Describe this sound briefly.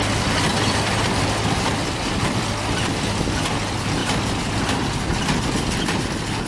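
Engine on the horse-drawn forecart running steadily to drive a Case International inline small-square baler, with a constant low hum and the baler's mechanical clatter over it.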